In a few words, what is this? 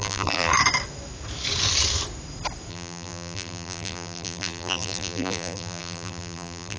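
spoon stirring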